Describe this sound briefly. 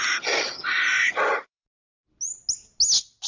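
Squirrel monkey calling.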